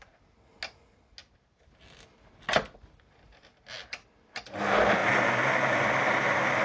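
Bosch MCM62020GB food processor's blender attachment: a few light clicks and knocks as the jug and locking lid are handled, the sharpest about two and a half seconds in. About four and a half seconds in, the motor starts and runs steadily, blending soup.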